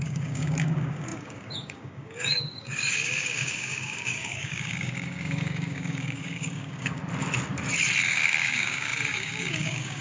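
Plastic toy tractor pushed over a concrete floor, its wheels and gearing rattling and whirring in spells, with a higher whine rising twice, in the middle and near the end.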